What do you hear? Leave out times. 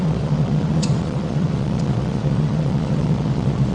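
Steel clamp hardware clinking a few times as a C clamp and its bolts are fitted onto a tractor's ROPS post, over a steady background hum. The loudest two clicks come close together late on.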